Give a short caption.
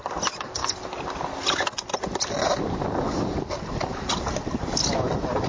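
Wind buffeting the microphone over choppy water on a small boat, with scattered knocks and scrapes from handling on deck.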